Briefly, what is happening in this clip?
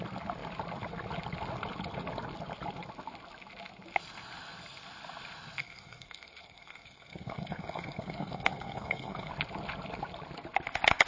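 Scuba diver's regulator breathing underwater: long bubbling exhalations alternating with shorter hissing inhalations.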